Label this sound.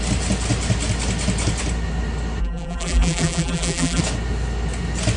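sewing machine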